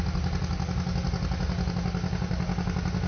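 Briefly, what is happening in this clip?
Vintage John Deere two-cylinder tractor engine running steadily at low speed, a fast, even pulsing beat that holds without big revs.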